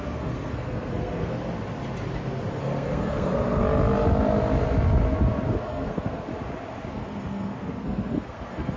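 Steady city traffic rumble, with one vehicle passing that swells to its loudest about four to five seconds in, a pitched whine sliding slightly down as it goes by, then fades back into the traffic.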